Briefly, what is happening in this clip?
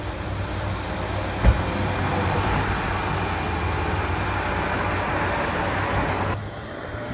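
Outdoor road traffic.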